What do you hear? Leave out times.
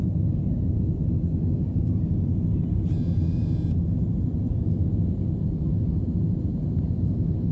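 Steady low roar of an airliner's cabin during the climb after takeoff: engine and airflow noise heard from inside the cabin.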